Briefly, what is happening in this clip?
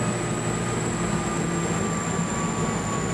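The 1969 Plymouth Barracuda race car's wheels and drivetrain spin down on a chassis dyno after a full-power pull. Several high whines fall slowly in pitch.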